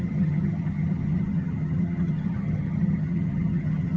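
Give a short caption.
A steady low hum.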